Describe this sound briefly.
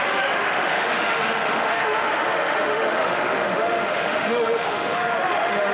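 Bandy match sound on the ice: players shouting to each other over a constant wash of play noise, with occasional sharp stick-and-ball knocks.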